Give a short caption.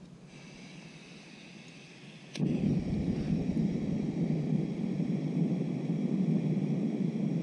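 Jetboil canister gas stove being relit: gas hisses faintly.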